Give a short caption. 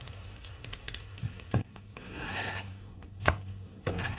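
Metal slotted spatula scraping and knocking against a nonstick frying pan as an oats crepe is loosened, flipped and lifted out.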